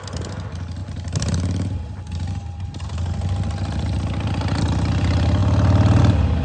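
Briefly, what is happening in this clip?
2006 Harley-Davidson Sportster's V-twin engine.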